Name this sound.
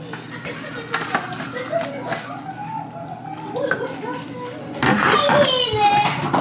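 child voice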